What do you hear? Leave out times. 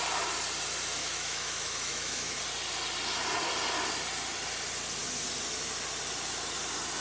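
Black Max pressure washer running steadily, its engine humming under the hiss of the water jet spraying on vinyl siding. The spray noise swells slightly a few times.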